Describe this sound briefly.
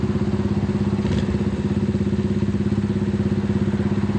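Single-cylinder four-stroke engine of a custom Honda Monkey minibike idling steadily, its exhaust pulsing evenly.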